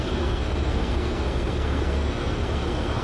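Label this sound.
ambient noise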